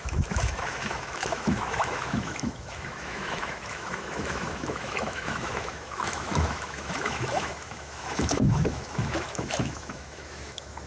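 Kayak paddling close by: paddle blades dipping and splashing in the water at an irregular pace, with small knocks and one louder thump about eight and a half seconds in.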